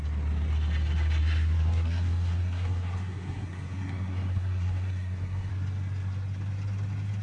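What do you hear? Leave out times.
Polaris Ranger UTV engine running as the vehicle plows snow with an angled blade.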